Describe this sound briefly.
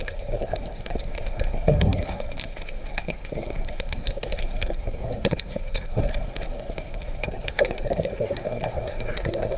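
Underwater ambience heard through a camera's waterproof housing: a steady muffled wash of moving water, full of fine crackling clicks, with a few dull low thumps.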